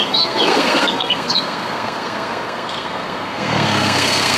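Birds chirping over the rough crunch of an SUV's tyres rolling on a dirt track in the first second and a half. From about three and a half seconds in, the low sound of the Mercedes-Benz GLC 300's engine grows louder as it approaches.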